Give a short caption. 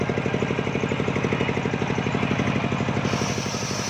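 Engine-driven homemade circular sawmill running steadily.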